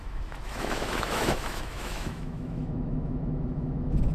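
Fabric boat cover rustling as it is handled, then a vehicle engine idling steadily, with a sharp knock near the end.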